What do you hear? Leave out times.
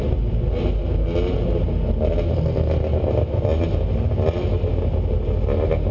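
Lotus Exige Cup 260's supercharged 1.8-litre four-cylinder engine running at low revs, heard from inside the cabin, as the car idles and creeps along a pit-lane queue.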